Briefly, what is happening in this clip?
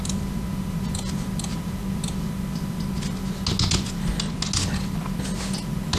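Computer keyboard typing and mouse clicks in short scattered clusters, over a faint steady hum.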